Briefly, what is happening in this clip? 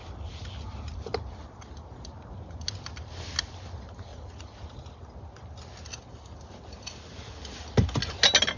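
Scattered light metallic clinks and taps.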